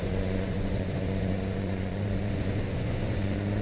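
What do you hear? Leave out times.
Suzuki GSX-R1000 K7's inline-four engine running steadily under way, with wind rush.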